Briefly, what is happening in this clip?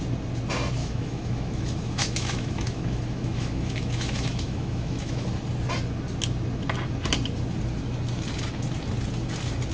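Steady low hum with scattered light clicks and rustles, typical of craft supplies being handled.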